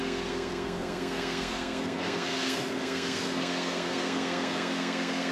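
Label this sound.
motorboat engine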